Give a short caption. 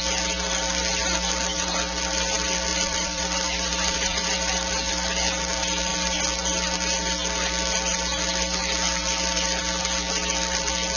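Steady electrical hum and buzz from the church's sound and recording system, with hiss and no program audio. It holds a constant level throughout.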